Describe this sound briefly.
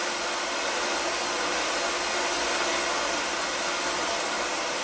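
Countertop blender running.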